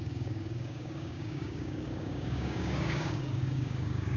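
A motor vehicle's engine running close by, a steady low drone that swells briefly about three seconds in.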